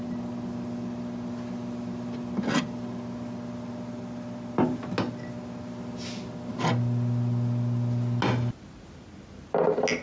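Ceramic cups of hot soup handled in a microwave steam oven: a few light knocks and clicks over a steady electrical hum, which grows louder about six and a half seconds in and then cuts off suddenly. Near the end comes a quick cluster of ceramic clinks.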